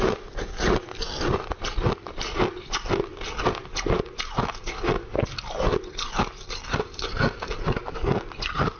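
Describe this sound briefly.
Close-miked biting and chewing of freezer frost ice: a continuous run of rapid, crisp crunches as the frozen chunks break up between the teeth.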